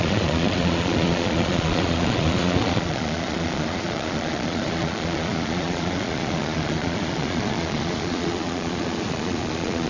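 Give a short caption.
Muddy river in flood rushing over a rocky ford, a loud, steady rush of turbulent whitewater from the strong current.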